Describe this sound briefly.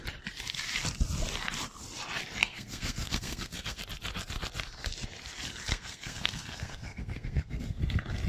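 Gloved hands rubbing and scrunching fast and hard close to a microphone: a continuous crackling, scraping rustle that rises and falls with the hand strokes, with a low rumble underneath.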